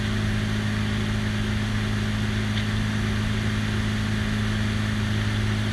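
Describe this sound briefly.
Light biplane's piston engine and propeller droning steadily in cruising flight, with wind rushing over a wing-mounted microphone.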